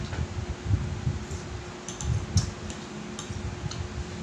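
A fork clinking and scraping on a plate several times in quick, uneven taps, over soft chewing and the steady hum of a fan.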